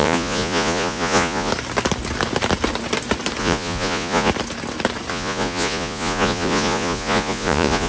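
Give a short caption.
Steady rain falling, full of small individual drop hits.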